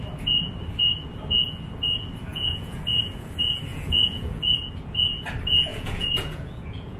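Inekon Trio Type 121 streetcar sounding a high warning beep about twice a second, roughly thirteen beeps, typical of the doors-closing warning, with a few sharp knocks near the end as the doors shut.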